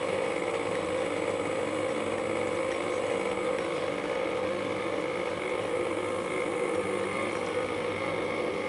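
KitchenAid stand mixer running steadily, its dough hook working a flour dough while lukewarm water is poured into the bowl.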